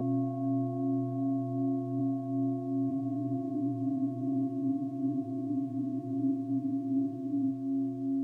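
A singing bowl ringing with several overlapping tones and a steady pulsing wobble. It is struck again just after the start and left to ring on softly.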